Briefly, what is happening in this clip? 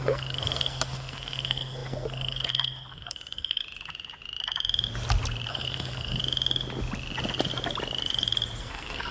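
Frogs calling in a woodland vernal pool.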